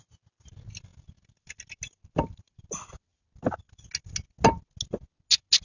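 Irregular metal clinks and light clicks as a new coated brake rotor is fitted over the wheel studs of a Chevy Silverado front hub and a long Torx screwdriver works the rotor's T30 retaining screw. There is a quick run of brighter clinks near the end.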